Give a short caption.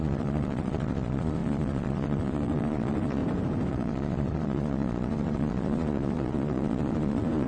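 Helicopter in flight: loud, steady engine and rotor noise.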